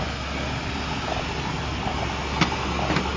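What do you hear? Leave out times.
Steady low engine rumble.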